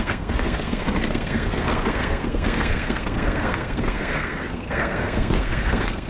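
Mountain bike rolling down a rocky dirt trail: Maxxis Dissector tyres crunching over dirt and stones, with the bike frame and drivetrain rattling and clicking irregularly. A steady rumble of wind buffets the microphone.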